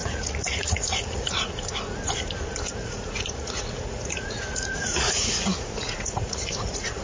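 Mother Chihuahua licking and nibbling at a newborn puppy held up to her mouth: faint, irregular wet smacking and clicking sounds.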